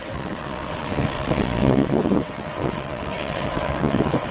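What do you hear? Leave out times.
Wind buffeting the microphone in gusts over a steady mechanical drone with a faint hum from the passing cruise ship.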